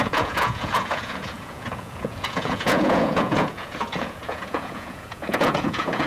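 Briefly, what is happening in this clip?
Corrugated iron sheets being pulled and shifted: scraping and rattling sheet metal with scattered sharp knocks and bangs.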